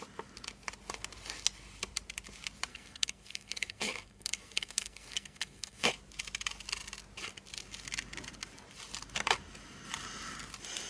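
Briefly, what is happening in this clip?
Paper being handled, cut and torn at a craft desk: irregular small clicks, snips and rustles of paper throughout.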